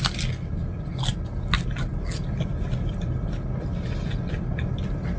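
Crisp crunching and chewing of an Old El Paso hard corn taco shell being bitten into and eaten, as a run of irregular sharp crunches.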